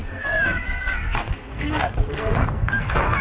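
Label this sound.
footsteps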